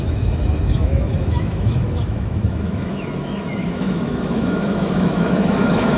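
Alstom Citadis tram approaching over the second half: a steady electric whine over a rolling rumble, growing louder. Before it comes open street ambience with short high chirps.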